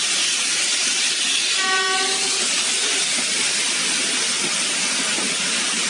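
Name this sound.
train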